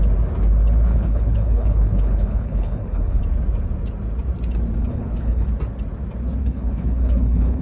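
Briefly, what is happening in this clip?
A truck's engine and road noise heard from inside the cab while driving.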